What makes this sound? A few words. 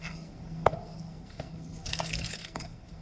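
clicks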